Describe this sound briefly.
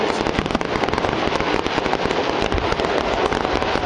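Fireworks display: a dense, unbroken run of rapid sharp pops and cracks from low-level crackling effects.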